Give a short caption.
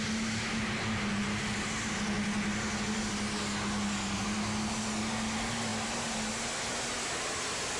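Pro Stock pulling tractor's turbocharged diesel engine at full throttle hauling the weight sled.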